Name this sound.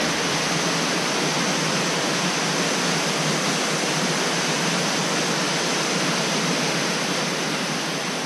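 waterfall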